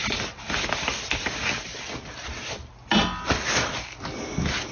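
Gloved hands handling a dye-soaked fabric bundle and paper towels: soft rubbing, rustling and small clicks, with a sharp crackling rip about three seconds in as a piece of paper towel is torn.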